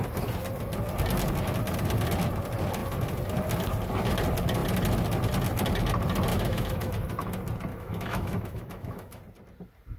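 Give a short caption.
Electric golf cart driving over rough farm ground.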